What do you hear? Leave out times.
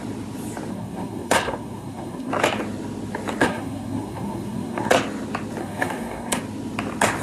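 Hands handling a boxed computer mouse's packaging.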